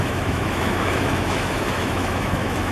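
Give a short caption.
Steady low rumble from a passing container ship and its tug close by, over an even wash of wind and water noise.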